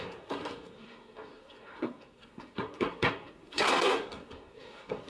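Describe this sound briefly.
Foosball in play: sharp clacks and knocks of the ball against the plastic players, the rods and the table, with several much louder hits spaced through and lighter ticking runs in between.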